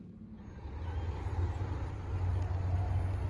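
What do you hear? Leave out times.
Road traffic.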